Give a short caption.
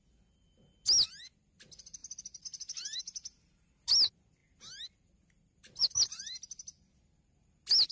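Female brown-throated sunbird calls played as a lure to draw males.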